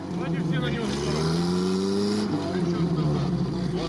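Off-road vehicle's engine running under load in snow, climbing in revs for about a second and a half and then easing back.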